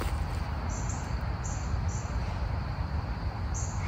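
Insects chirping: about five short, high chirps at uneven intervals over a low, steady outdoor rumble.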